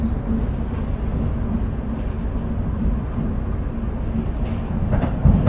Küstrin, bridge traffic
traffic on bridge over river oder, border between germany and poland